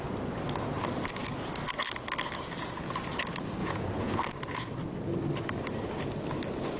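Handling noise: scattered light clicks and rustles, in two clusters in the first and middle parts, over a faint steady background hiss.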